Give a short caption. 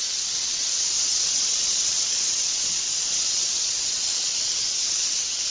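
Western rattlesnake (Crotalus oreganus) rattling its tail without pause, a steady high buzz: the snake's defensive warning.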